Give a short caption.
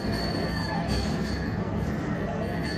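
Old W&B vertical turret lathe cutting metal: a high, steady whine from the cut that breaks off briefly and comes back, over dense machining noise.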